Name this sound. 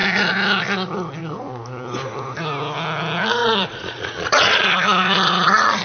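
dog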